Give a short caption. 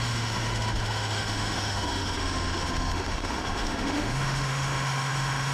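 KTM 50 SX 49cc two-stroke single-cylinder engine on a motorized bicycle, running hard at high revs under throttle, its pitch stepping up and holding.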